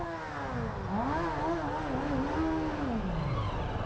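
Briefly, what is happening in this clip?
Kawasaki Z900's inline-four engine on its stock exhaust being revved in slow traffic. The pitch climbs and wobbles with repeated throttle blips, drops back to idle.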